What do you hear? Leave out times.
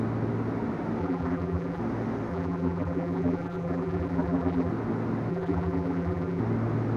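KRL Commuterline electric multiple-unit train at the platform, its electrical and air-conditioning equipment giving a steady low hum.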